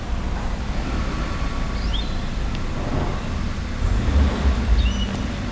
Taxiarchon, Corfu, Greece - Taxiarchon Square - Πλατεία Ταξιαρχών
Birds tweeting. Cars passing by. Even though there is not any street nearby, the engine sound levels are high.